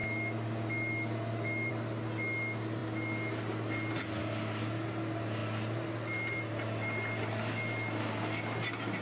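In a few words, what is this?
excavator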